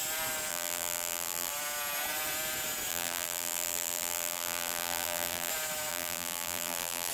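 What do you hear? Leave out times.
Angle grinder with a sanding disc grinding rust off a steel cleaver blade: a loud, steady motor whine over abrasive hiss, its pitch wavering as the disc bears down.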